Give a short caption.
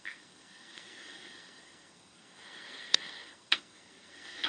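Scattered clicks and knocks, two of them sharper, from a handheld phone being moved about, with several soft breaths close to the microphone.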